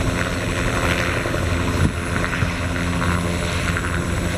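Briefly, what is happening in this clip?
Turbine helicopters running up close: the steady whine and thrum of engines and turning rotor blades.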